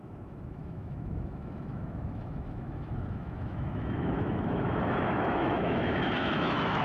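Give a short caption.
A Gulfstream G650ER business jet's twin Rolls-Royce BR725 turbofans at takeoff power, growing loud as it rolls and lifts off past.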